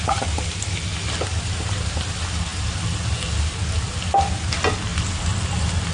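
Raw mutton pieces dropped from a steel bowl into a pan of hot tomato-onion masala, frying with a soft sizzle. A few sharp knocks come through, the loudest about four seconds in, over a steady low hum.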